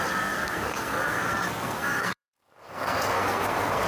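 A crow cawing several times. About halfway through, the sound cuts out for a moment and comes back as a steady outdoor background noise.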